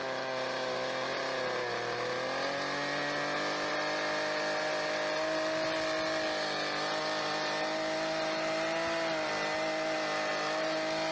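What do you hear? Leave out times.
Gas chainsaw running at high revs, cutting into the cabin's wall logs.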